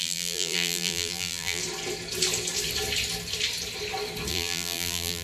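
Running water: a steady splashing hiss.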